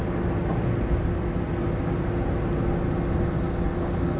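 A party boat's engine running steadily, a constant low drone with a steady hum, over a wash of wind and water noise.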